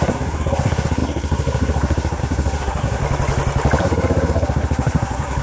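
Royal Enfield Bullet's single-cylinder engine running at low revs, with a rapid, even beat of firing pulses.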